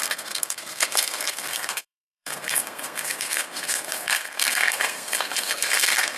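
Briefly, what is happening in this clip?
Fingerboard packaging being handled and opened by hand: irregular crinkling, rustling and small clicks of plastic and card.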